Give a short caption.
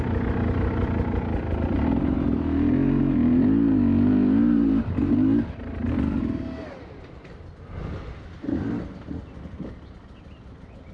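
Two-stroke dirt bike engine running under changing throttle, its pitch rising and falling.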